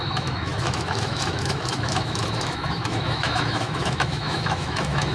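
Pigeons cooing, with a few faint clicks of a screwdriver working a terminal screw on a magnetic contactor.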